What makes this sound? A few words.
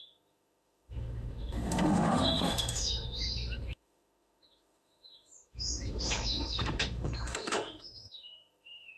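engine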